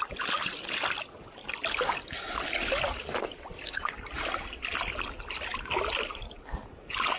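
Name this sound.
water splashing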